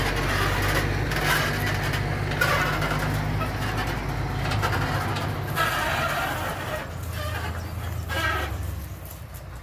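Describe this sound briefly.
Scania truck pulling a grain trailer moving off and driving past.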